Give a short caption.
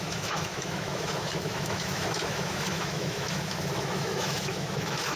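Steady rushing of wind and water around a sailing yacht's bow, with a few short knocks on deck.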